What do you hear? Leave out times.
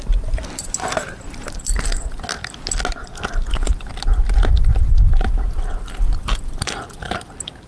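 A Doberman gnawing a raw frozen pig's foot: chewing with many sharp cracks and crunches of teeth on bone and frozen meat.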